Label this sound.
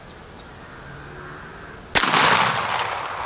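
shotgun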